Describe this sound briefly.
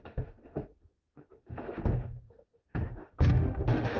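Hard plastic litter box and its wire grate being handled.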